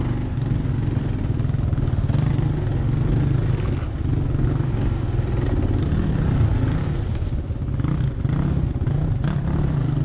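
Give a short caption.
Kawasaki KLR650's single-cylinder engine running under the rider, its revs rising and falling with the throttle as the bike works along a rough trail.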